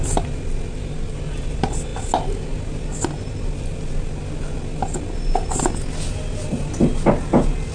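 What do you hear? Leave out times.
A hand mixing thick gram-flour batter in a steel bowl: soft, irregular wet taps and light clicks against the bowl.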